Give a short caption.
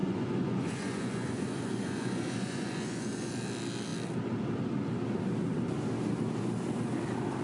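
Shoe finishing machine running while a leather boot is held against its spinning sanding discs and wheels: a steady motor drone with rough abrasive rubbing, changing abruptly at several points.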